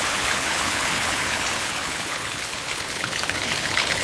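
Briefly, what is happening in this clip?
Rain falling steadily: a dense hiss made of many small drop patters.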